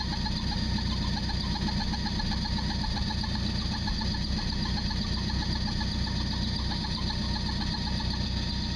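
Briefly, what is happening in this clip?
Volvo Penta 125A four-cylinder marine engine running steadily, heard up close over its belts and pulleys.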